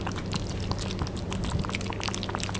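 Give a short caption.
A litter of 32-day-old Bichon Frise puppies eating soft weaning food from one shared metal bowl: a dense, continuous patter of small lapping and smacking clicks.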